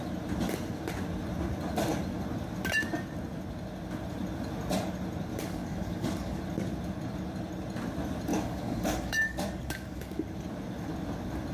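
Batting-cage sounds: more than a dozen sharp knocks and cracks at irregular intervals, a few with a short metallic ping, as a bat meets pitched baseballs and balls strike the cage, over a steady background hum.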